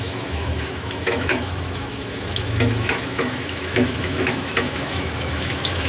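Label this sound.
deep frying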